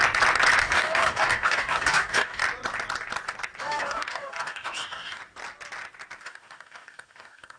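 Audience applauding, with a few voices calling out over the clapping; the applause dies away, gone about six and a half seconds in.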